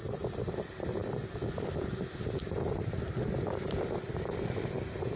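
Fendt 927 Vario tractor's 7.8-litre turbocharged six-cylinder diesel running steadily while pulling a loaded water tanker.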